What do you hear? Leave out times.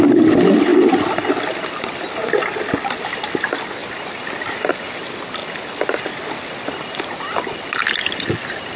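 Water sloshing and gurgling around a camera held in the sea.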